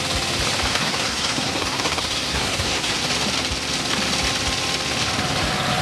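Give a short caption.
Tractor-driven wood chipper chipping leafy green branches: a steady machine drone with a loud shredding hiss and rapid, irregular knocks as the wood is cut.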